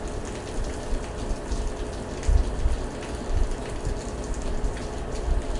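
Steady rain hiss with scattered drop ticks, on a security camera's microphone during a storm, with irregular low rumbles now and then.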